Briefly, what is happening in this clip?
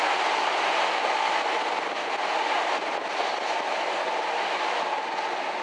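Class 55 Deltic locomotive's twin Napier Deltic two-stroke engines working under power, heard from a carriage window behind it as a steady roar mixed with wind and the carriage's running noise.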